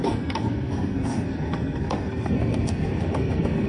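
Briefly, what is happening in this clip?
Several short, sharp clicks and taps.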